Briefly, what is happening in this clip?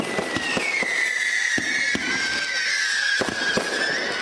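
Fireworks going off: long wavering whistles that slide down in pitch over rapid pops and crackles.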